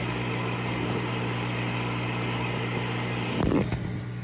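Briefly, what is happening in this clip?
Steady electric hum of an aquarium pump.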